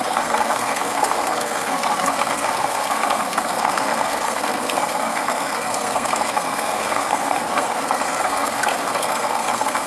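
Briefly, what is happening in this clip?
Aquarium water bubbling and trickling steadily, a dense fine crackle with a faint steady hum underneath: the tank's running water circulation.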